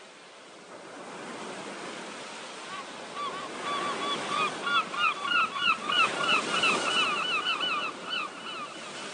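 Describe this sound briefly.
Ocean surf washing steadily.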